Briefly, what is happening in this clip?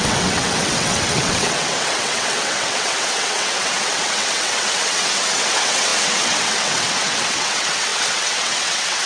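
Steady, even hiss of outdoor background noise, brightest in the high end.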